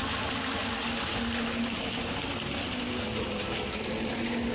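Canal boat's motor running steadily, with water noise along the hull.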